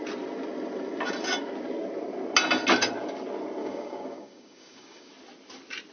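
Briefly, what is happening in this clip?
Steady rushing hum of a lit gas stove burner.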